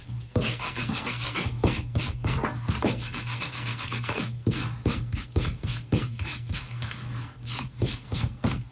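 Foam-tipped ink dauber rubbed over a chipboard sheet to ink it, a faint, quick run of short scuffing strokes, a few each second.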